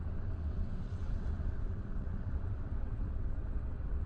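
Scania K320IB bus running, a steady low engine and road rumble.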